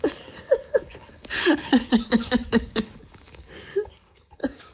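A person laughing: a breathy intake, then a quick run of about seven short bursts falling in pitch, with a few shorter vocal sounds before and after.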